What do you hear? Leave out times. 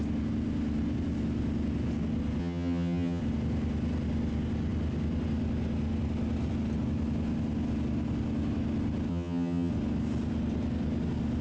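Boat engine running at a steady speed, an even drone that holds one pitch.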